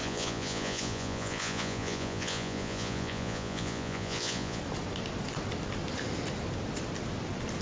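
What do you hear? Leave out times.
Thin Kami origami paper crinkling and rustling as hands press and shape a folded paper model.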